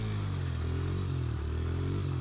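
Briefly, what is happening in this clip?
Small four-stroke dirt bike engine heard from the rider's seat, revving up and falling back over and over as the throttle is worked.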